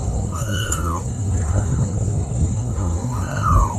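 A young kitten mewing twice, about three seconds apart; each mew is short and high and rises then falls in pitch. A steady low rumble runs underneath.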